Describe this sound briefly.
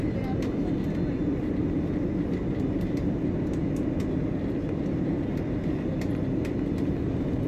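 Steady low rumble of an airliner's engines and rushing air, heard inside the passenger cabin during the final descent to landing.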